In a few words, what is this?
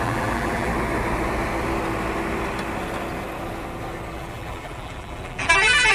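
vehicle horn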